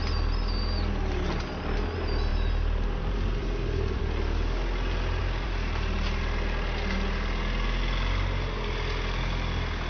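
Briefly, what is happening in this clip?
Manitou telehandler's diesel engine running steadily as the machine works along a hedgerow.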